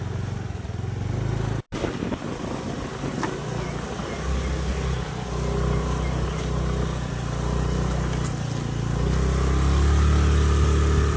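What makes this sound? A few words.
scooter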